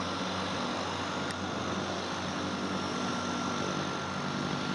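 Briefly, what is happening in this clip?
Twin Pratt & Whitney PT6A turboprops and propellers of a de Havilland Canada DHC-6 Twin Otter floatplane droning steadily as it runs on the water after landing, with a faint high turbine whine slowly falling in pitch.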